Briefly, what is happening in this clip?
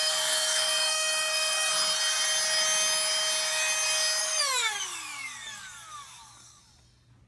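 Canless Air O2 Hurricane cordless electric air duster blowing.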